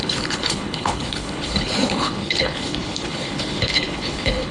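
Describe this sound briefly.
Shell of a raw spiny lobster being pried and pulled apart by hand: irregular sharp clicks and cracks, a few of them much louder than the rest.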